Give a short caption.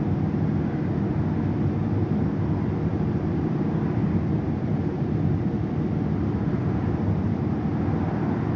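Cabin noise of a 2015 Gillig 29-foot hybrid bus underway, heard from a passenger seat: a steady drone from its Cummins ISB6.7 diesel and Allison hybrid drive mixed with road noise.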